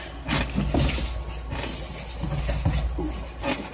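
Soft handling noises: scattered light clicks and rustles with a few small knocks, over a steady low hum.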